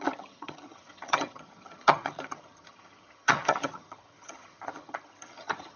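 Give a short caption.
Hands working a mounting nut onto the stud of a brake master cylinder: scattered light metallic clicks and taps at irregular intervals.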